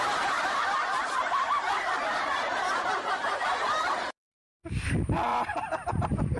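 Many people laughing and giggling at once, a dense, continuous laughter that cuts off abruptly about four seconds in. After half a second of silence comes a different recording with a low rumble and a voice.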